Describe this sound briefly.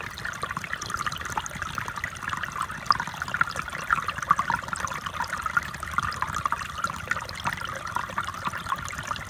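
A small, shallow stream trickling over stones: a steady, even babble of running water.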